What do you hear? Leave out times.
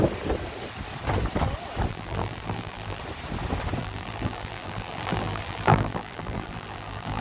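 Storm wind gusting to about 75 km/h with heavy wind-driven rain, a dense gusty hiss with the wind buffeting the microphone.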